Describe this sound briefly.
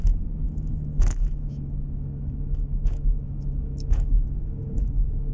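Car driving, heard from inside the cabin: a steady low road and engine rumble.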